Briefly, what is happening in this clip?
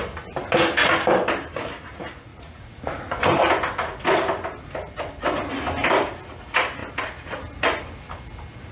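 An LED replacement tube being fitted into a metal fluorescent fixture's lamp holders: repeated clicks, taps and rattles in clusters with short pauses, as the tube's pins are worked into the sockets and turned to lock.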